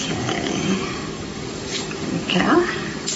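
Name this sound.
scissors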